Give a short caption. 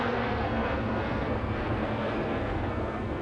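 A formation of Pilatus turboprop trainers passing overhead.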